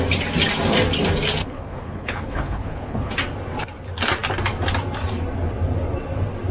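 Kitchen tap runs for about a second and a half, followed by scattered clicks and knocks as the cabinet under the sink is opened and a seasoning shaker bottle is handled, with a few more taps near the end. A steady low hum runs underneath.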